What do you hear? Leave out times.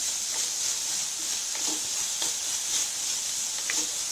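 Chopped onion, capsicum and carrot sizzling in hot oil in a non-stick kadai, stirred with a plastic spatula that scrapes and taps the pan at irregular moments over a steady sizzle.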